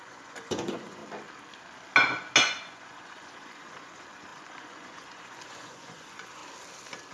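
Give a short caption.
Fried chicken tipped from a plate into a pan of simmering sauce, the plate and spatula knocking against the pan.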